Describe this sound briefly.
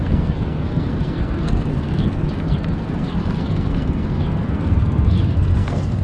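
Riding noise on a chest-mounted GoPro Hero 7 Black during a bicycle ride: a steady low rumble of wind and tyres, with short bird chirps scattered over it.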